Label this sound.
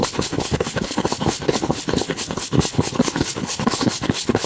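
knocking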